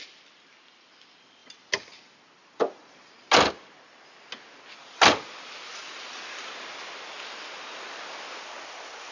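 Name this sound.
surf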